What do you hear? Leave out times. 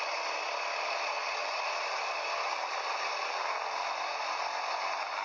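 Quad bike (ATV) riding: a steady rattling, rushing noise, with the engine's pitch faintly rising and falling underneath.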